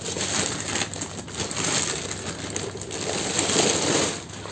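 Thin plastic wrapping bag crinkling and rustling as a MIDI keyboard is pulled out of it. The crackle is strongest through the middle and dies down near the end.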